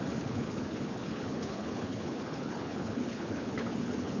Brabanter Str., Köln, Deutschland - Storm Eunice
Storm Eunice recorded with the small Roland Wearpro Mics which have spent the last 18 months outside in front of my window. No doubt the greatest fun to be had for under 10 euros.
Nordrhein-Westfalen, Deutschland, 18 February 2022